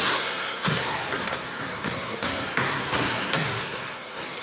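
Basketball bouncing on a hardwood gym floor, a string of irregularly spaced bounces, each echoing in the hall and growing fainter toward the end.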